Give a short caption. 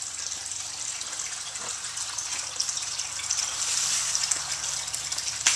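Steady gush of water pouring from a PVC pipe elbow and splashing into the water of a fish tank, pumped up from the grow trough by a submersible utility pump that is now running.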